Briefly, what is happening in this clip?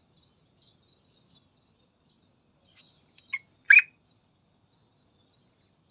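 Yellow-vented bulbul calling: about ten short, sharp, falling notes at irregular intervals.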